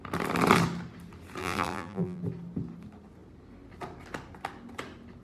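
A deck of tarot cards being shuffled by hand: two loud rushes of cards in the first two seconds, then a run of light, sharp card clicks near the end.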